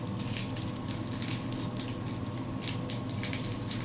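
Plastic packaging crinkling and rustling in irregular crackles as a makeup brush is worked out of its pack.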